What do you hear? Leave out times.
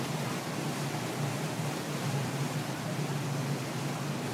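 Steady rushing of churned water in a ship's wake, with a low steady hum underneath.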